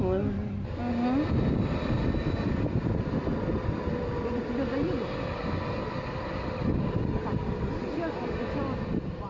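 Street noise with a vehicle engine running steadily, under people talking nearby.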